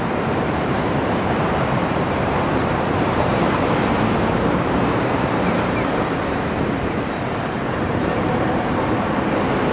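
Steady road traffic noise at a busy intersection as a Toyohashi Railway streetcar approaches round the curving track. A faint high whine steps down in pitch about two-thirds of the way through.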